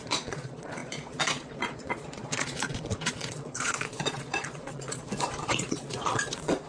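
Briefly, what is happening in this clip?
Cutlery clinking and scraping on plates during a meal: many small, irregular clicks, with chewing in between and a steady low hum beneath.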